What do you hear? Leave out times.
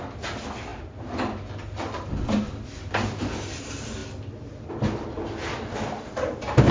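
Cardboard box being unpacked: flaps folded back, packing paper rustling and a polystyrene foam packing block lifted out.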